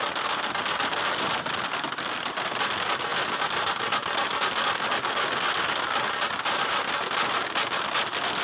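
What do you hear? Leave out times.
A long string of firecrackers going off on a road: small bangs packed into a dense, unbroken crackle.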